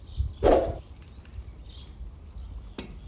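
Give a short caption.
Tea-making sounds with a metal kettle and a tea glass.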